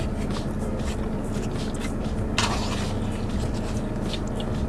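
Close-up eating sounds: chewing and small clicks of a plastic fork in a plastic takeout bowl, with one short, louder scrape of the fork against the bowl about two and a half seconds in, over a steady low hum.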